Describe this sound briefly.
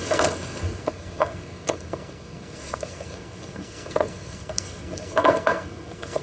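Scattered light clicks and taps at irregular intervals, the handling of a small metal bit being worked by hand in a hole in a plywood jig.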